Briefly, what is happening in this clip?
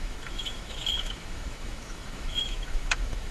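Metal latches and doors of a hawk transport box clicking and rattling as they are worked open by hand.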